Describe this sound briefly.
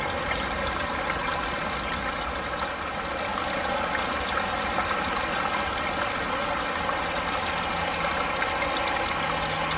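Distant Boeing 737-800's CFM56 turbofan engines idling during pushback: a steady, faint hiss with a thin whine.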